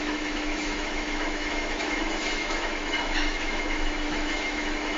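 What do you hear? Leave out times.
Thyssen-De Reus glass passenger elevator car travelling down its shaft: a steady low hum with a faint higher whine and a few faint clicks along the way.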